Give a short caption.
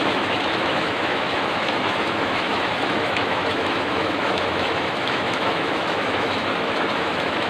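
Heavy rain falling, a steady, even hiss of downpour.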